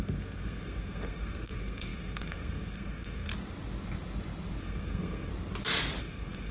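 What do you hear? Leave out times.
A few sharp plastic clicks and taps from handling a small plastic jar and a plastic spatula, scattered and irregular.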